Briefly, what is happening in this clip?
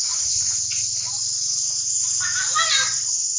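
Steady high-pitched drone of an insect chorus.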